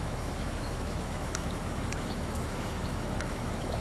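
Steady low rumble and hiss of outdoor ambience, with a few faint, short high chirps scattered through it.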